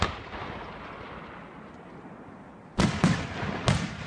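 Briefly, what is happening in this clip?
Aerial fireworks display.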